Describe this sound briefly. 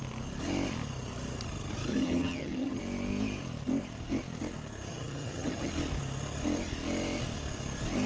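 Dirt bike engine revving up and down as it is ridden hard off-road, the throttle opening and closing over and over.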